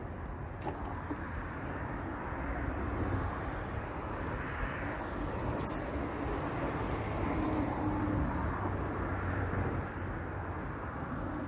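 Steady rumble like road traffic, growing louder toward the middle and easing off near the end, with a few brief sharp clicks.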